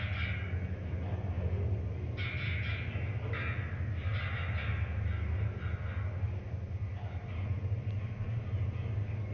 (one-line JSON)
{"title": "Fishermans Bothy Isle of Mull, UK - Wire Fence", "date": "2019-11-14 15:44:00", "description": "A wire fence surrounding a small field next to where I was staying. As the wind blew, small stalks of grass and bracken 'played' the wires of the fence and the mics picked up the\nsound of the wind as an overlay to the whole performance. JRF contact mics into a Sony M10", "latitude": "56.38", "longitude": "-6.06", "altitude": "2", "timezone": "Europe/London"}